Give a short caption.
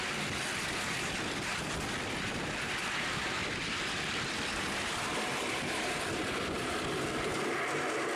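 5-inch gauge live steam Duchess class model locomotive running steadily along the track with its train, a continuous even rattle of wheels on the rails.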